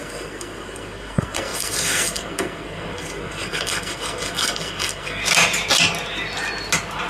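Metal spoon stirring rice cooked in milk in a stainless steel pot, scraping along the pot with a few sharp clinks against it: one about one and a half seconds in and two louder ones close together about five and a half seconds in.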